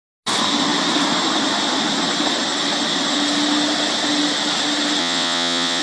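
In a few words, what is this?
ambience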